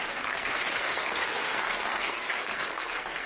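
Audience applauding, many hands clapping together, easing off slightly near the end.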